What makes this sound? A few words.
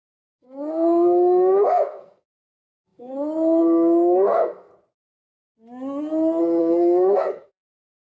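hyena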